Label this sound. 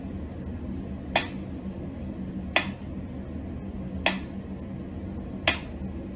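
metronome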